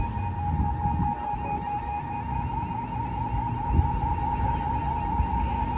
Sound effects > Other mechanisms, engines, machines
Alarm for bridge opening
Alarm sounding as lock in floating harbour opens.
siren, bridge, field-recording, Alarm